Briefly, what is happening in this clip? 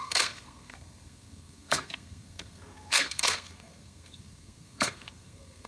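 Nerf Retaliator dart blaster being primed and fired over and over: sharp plastic clacks and spring shots, about twenty in all, many coming in quick pairs.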